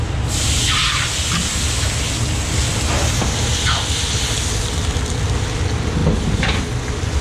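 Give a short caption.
Green peppers sizzling and frying in hot oil in a steel wok, stirred and tossed with a metal wok ladle that clinks and scrapes against the pan, over the steady low rumble of a commercial wok burner.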